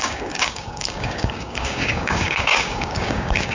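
Plastic wrapping on a lip crayon being handled and peeled off, giving scattered light crackles and clicks, with a sharper click about three and a half seconds in.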